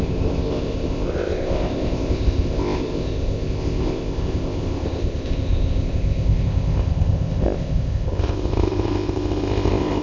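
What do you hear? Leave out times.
Dirt bike engine running under way, its pitch rising and falling as the throttle is opened and closed, over a steady low rumble.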